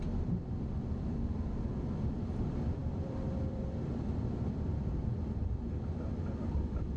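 Steady, loud flight-deck noise of an Airbus A340-300 in its initial climb after takeoff: airflow over the cockpit and its four CFM56 engines at takeoff thrust, mostly low in pitch.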